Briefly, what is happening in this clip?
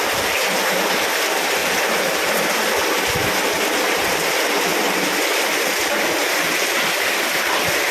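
Heavy rain pouring down as a loud, steady, even hiss.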